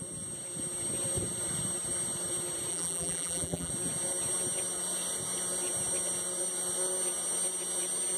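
Electric fuel pump running dry with no fuel flowing through it, a steady electric motor hum. A single knock comes just after the start.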